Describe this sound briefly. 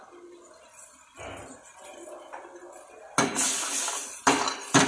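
Steel ladle scraping and clinking against a stainless steel frying pan as a brothy mushroom and vegetable mixture is stirred.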